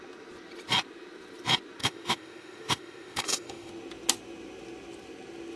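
Duratool spring-loaded desoldering pump being cocked and fired to suck molten solder off the old power switch's joints: a quick run of about a dozen sharp snaps over the first four and a half seconds, then only a faint steady hum.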